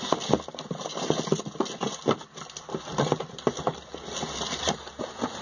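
Plastic packaging being handled: irregular crinkling and rustling with light clicks and taps as items are rummaged through.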